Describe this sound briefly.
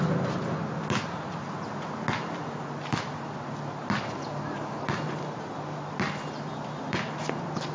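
Basketball bouncing on an asphalt court.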